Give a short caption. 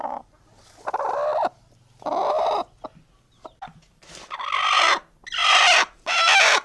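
Broody hens sitting on eggs giving short, harsh clucks over and over.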